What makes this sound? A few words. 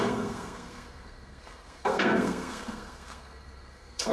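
knock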